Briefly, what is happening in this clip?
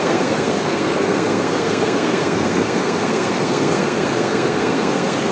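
Chenab River white water rushing over and around boulders in a shallow rapid: a steady, even rush of water.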